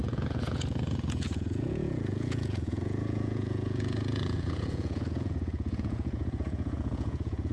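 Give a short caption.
ZUUM CR300NC enduro bike's 300 cc single-cylinder engine (the 177 engine) climbing a steep, rocky trail under load, its revs rising and falling again and again as the throttle is worked.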